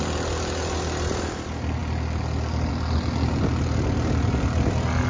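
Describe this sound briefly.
Predator 212cc single-cylinder four-stroke engine driving a longtail mud motor, running steadily under load as it pushes a jon boat along. The engine has a stage-one upgrade: aftermarket exhaust, air intake and rejet.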